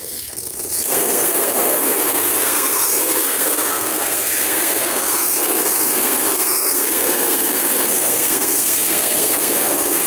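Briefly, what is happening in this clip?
Garden hose spray nozzle jetting water onto a tied ice-dyed cotton onesie on a plastic tray, rinsing out the dye.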